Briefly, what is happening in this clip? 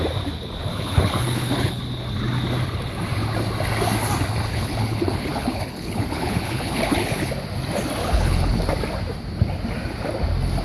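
Small waves lapping against the stones of a lake shore, with wind rumbling on the microphone.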